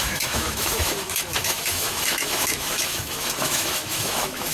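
Irregular sharp clicks and taps, the loudest about one and a half seconds in.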